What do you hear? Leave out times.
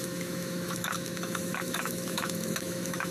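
Onion pieces frying in oil in a camping pot on a gas stove, crackling with many small pops as they are stirred.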